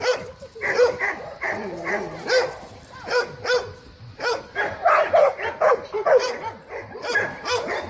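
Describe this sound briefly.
A pack of dogs barking and yipping over one another without a break, the excited calls of many dogs greeting a person.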